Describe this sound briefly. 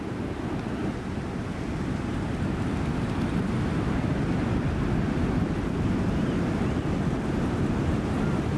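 Ocean surf washing up a shallow sandy beach.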